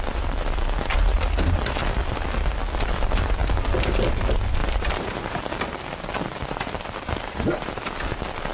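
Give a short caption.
Steady rain falling, with many separate drop hits ticking through the hiss.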